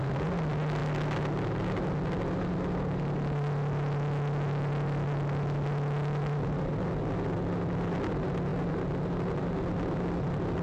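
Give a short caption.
Motorcycle engine running steadily at cruising speed, heard from the riding bike with loud wind and road noise.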